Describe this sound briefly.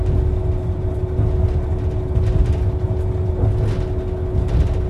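JR KiHa 40 diesel railcar's engine idling steadily while the railcar stands at the platform: a low rumble with a constant hum.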